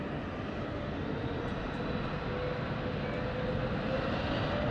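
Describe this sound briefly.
Boeing 777F cargo jet's twin GE90 turbofans spooling up for takeoff.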